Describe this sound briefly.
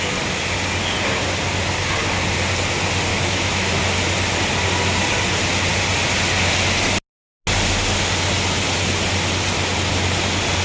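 Heavy rain pouring and floodwater rushing on a flooded road, a steady hiss with a low rumble underneath as vehicles wade through the water.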